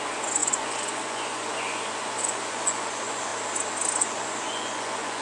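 Chipping sparrows giving short, very high chips, a few scattered groups of them.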